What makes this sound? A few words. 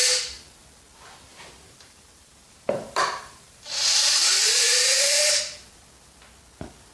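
landing gear servo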